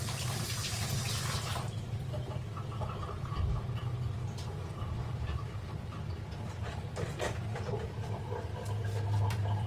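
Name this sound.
water tap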